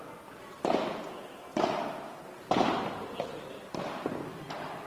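A padel ball bounced on the court several times, about once a second, each sharp hit echoing off the glass walls. Two quicker, lighter hits come near the end.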